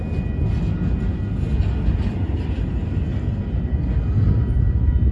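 Long freight train's cars rolling past a level crossing: a steady, continuous rumble of steel wheels on rail.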